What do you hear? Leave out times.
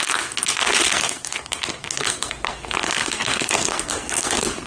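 Clear plastic packaging crinkling in repeated bursts as foam squishy toys are squeezed through their sealed bags.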